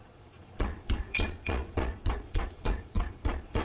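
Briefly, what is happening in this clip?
Metal pestle pounding ginger, green cardamom and cloves in a metal mortar.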